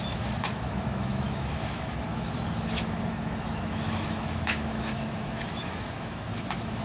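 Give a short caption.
Outdoor background noise.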